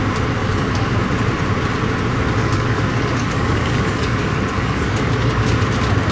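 Passenger train running steadily, heard from inside the carriage: an even rumble with a low hum and faint, scattered ticks and rattles.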